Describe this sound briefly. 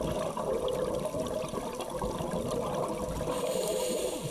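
Scuba diver breathing through a regulator underwater.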